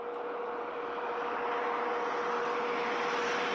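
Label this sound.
race car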